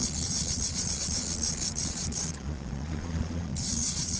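A boat's 350 engine purring steadily at low speed. Over it is a high rushing hiss that drops out for about a second just past the middle.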